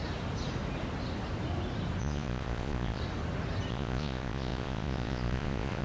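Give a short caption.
Town-square ambience: a steady low rumble of traffic, with birds chirping in many short, high chirps over it.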